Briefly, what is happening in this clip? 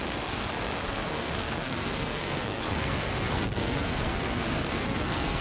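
Steady wind rushing over the camera microphone under a tandem parachute canopy during the descent.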